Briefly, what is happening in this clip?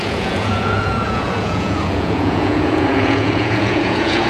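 A pack of spec late model race cars running at racing speed, their V8 engines merging into one steady drone.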